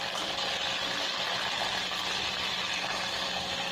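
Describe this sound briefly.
Chicken liver pieces deep-frying in a saucepan of hot oil on a gas burner: a steady, even sizzle.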